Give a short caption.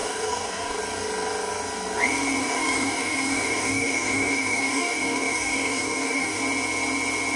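A small electric appliance motor running with a steady whine.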